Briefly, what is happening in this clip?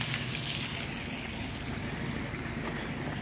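Water jetting from a leaking automatic sprinkler head: a steady hiss of spray.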